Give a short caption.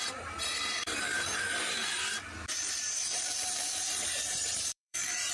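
Power tool working on the sword, most likely grinding.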